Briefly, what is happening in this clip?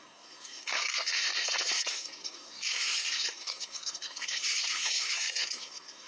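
Raccoon eating dry cat food from a metal pan.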